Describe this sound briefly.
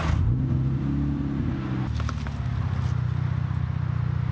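A car engine starting.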